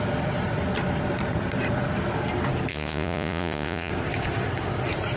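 Light metallic clinks and jingles from handling small metal pieces, a few separate sharp clicks over a few seconds, over a steady low hum.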